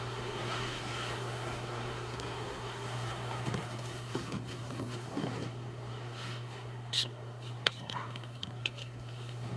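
A steady low hum with scattered soft rustles and small clicks from Yorkshire Terrier puppies shifting about on carpet. A sharp click comes a little past the middle.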